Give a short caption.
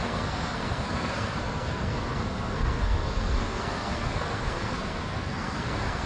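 Steady wind noise on the microphone.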